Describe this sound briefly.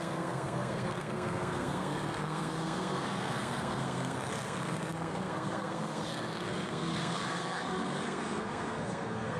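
A pack of American cup stock cars racing on a short oval, several engines running hard together, the engine note rising and falling as cars pass and back off.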